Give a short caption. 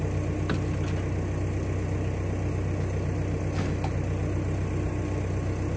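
Massey Ferguson loader tractor's diesel engine running steadily.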